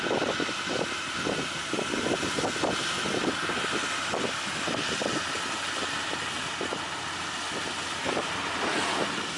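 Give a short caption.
Rice combine harvester running steadily as it cuts and threshes paddy.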